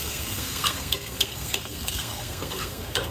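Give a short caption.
Metal spatula scraping and clanking against a steel wok as noodles are stir-fried, over a steady sizzle.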